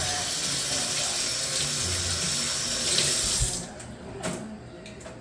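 Kitchen sink tap running steadily as hands are rinsed under it, then turned off about four seconds in.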